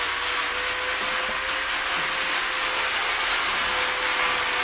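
Electric angle grinder running steadily: a constant whine over a broad hiss.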